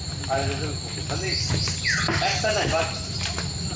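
Insects droning steadily at two high pitches, with faint voices and a single sharp knock a little after two seconds in.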